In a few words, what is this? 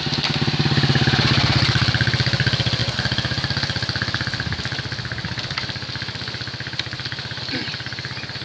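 engine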